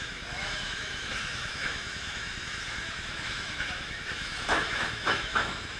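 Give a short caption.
Electric 2WD short course RC trucks racing on a dirt track: a steady high whine and hiss of their motors and tyres.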